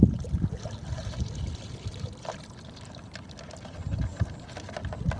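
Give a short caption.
Water pouring and trickling off a small plastic basket trap as it is lifted out of a pond with mud crabs inside, with scattered small clicks.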